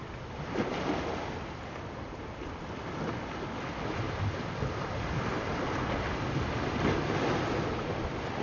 觀海路一段, Xinwu Dist., Taoyuan City - sound of the waves
in the beach, Seawater high tide time, sound of the waves
Zoom H2n MS+XY